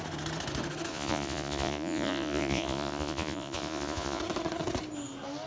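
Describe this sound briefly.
Drift car's engine held at high revs while its rear tyres squeal through long slides.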